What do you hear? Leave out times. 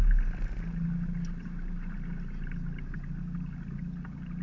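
Small outboard motor on a Drascombe Dabber dayboat running steadily.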